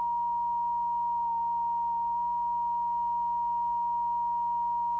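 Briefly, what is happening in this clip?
Broadcast line-up test tone: one steady pure pitch over a faint hum.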